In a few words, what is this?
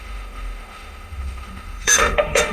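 dishes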